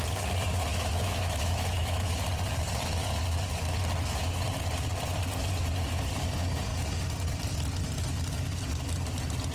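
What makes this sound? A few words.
car engine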